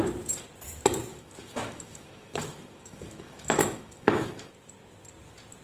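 A hand mixing flour in a bowl, with about six irregular knocks and clinks as the fingers and bangles strike the bowl, the last of them near the middle.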